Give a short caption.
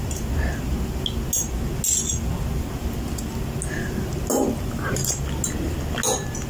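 Metal spoon and fork clinking and scraping against a ceramic soup bowl: quiet, scattered clinks, about a dozen over the stretch.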